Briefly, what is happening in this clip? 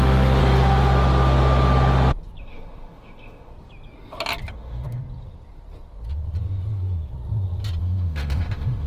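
Compact tractor engine running steadily close by while its grapple carries a log over the sawmill bed, with a few sharp clanks.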